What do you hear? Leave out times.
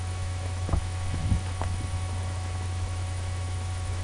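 Steady low electrical mains hum in the recording.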